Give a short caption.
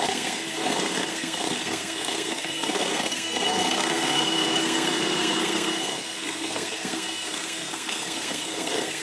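Electric hand mixer running steadily, its beaters whipping egg whites with powdered sugar in a bowl: a motor hum with a high whine.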